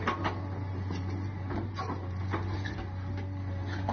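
JCB 380 tracked excavator's diesel engine running steadily under load, with irregular knocks and scrapes as a large marble block is shifted across the ground with its grapple.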